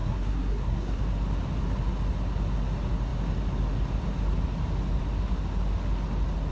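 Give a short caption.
Steady low rumble of a semi truck driving down the highway, engine drone and road noise heard from inside the cab.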